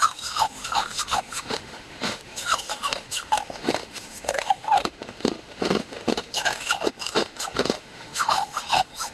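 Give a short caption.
Hard ice cubes being bitten and chewed: continuous loud crunching.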